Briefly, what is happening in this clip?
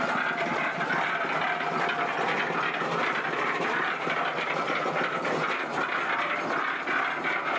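Concrete mixer's engine running steadily, its drum turning with water and detergent inside.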